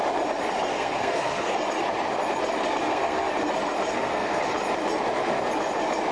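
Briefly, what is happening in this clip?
Class 52 Western diesel-hydraulic locomotive D1015.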